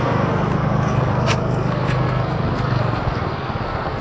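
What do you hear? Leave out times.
Motorbike engine running steadily on the move through heavy rain, with the hiss of rain, wind and tyres on the wet road.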